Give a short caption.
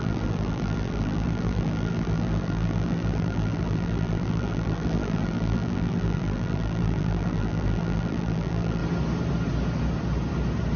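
Heavy farm machinery engine running steadily at constant speed, with a faint steady whine over the low rumble.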